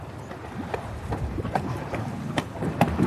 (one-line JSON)
{"title": "Boys tombstoning off Portland Bill", "date": "2010-09-21 11:41:00", "latitude": "50.52", "longitude": "-2.45", "timezone": "Europe/Berlin"}